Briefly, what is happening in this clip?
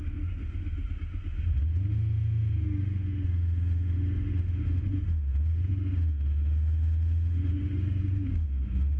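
Onboard sound of a road vehicle's engine pulling away and accelerating, its pitch climbing and dropping back several times as it shifts up through the gears, over a steady road and wind rumble.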